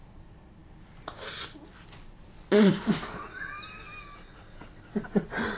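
A small dog, an Italian greyhound, whining in thin, high, wavering cries, as if begging for more food. There is a short, louder sound about halfway in.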